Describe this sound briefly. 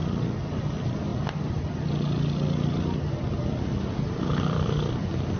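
White long-haired cat purring steadily and faintly while it is stroked.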